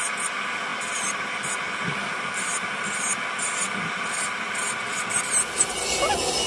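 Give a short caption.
Electric nail drill (e-file) running with a steady high whine as its bit files an acrylic nail.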